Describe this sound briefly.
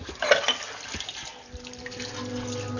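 Water running and splashing, with a low steady hum underneath.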